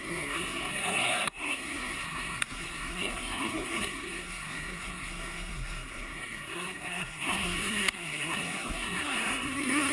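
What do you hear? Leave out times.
MX2 motocross bike engine heard on board while racing, revving up and falling back over and over as the pitch rises and drops. A few sharp knocks stand out from the engine.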